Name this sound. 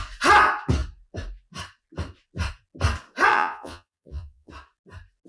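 breathing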